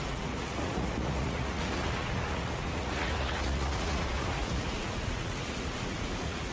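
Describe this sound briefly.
Heavy rain falling steadily, with thunder through it: low rumbles and about half a dozen sharp cracks spread across the stretch.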